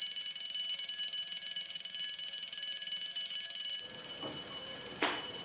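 Electric bell ringing continuously, a steady metallic ring that starts abruptly. It is the signal that break time is over. About five seconds in, a couple of short, noisy swishes join it.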